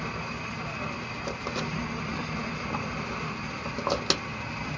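Steady rushing noise of a pot of snails boiling on a gas burner, with two light knocks about four seconds in as chunks of squash are dropped into the pot.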